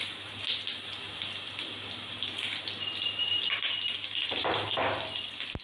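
Fresh curry leaves sizzling and spluttering in hot coconut oil with mustard and fenugreek seeds: a steady frying hiss with small crackles and pops, briefly louder about four and a half seconds in. There is one sharp click near the end.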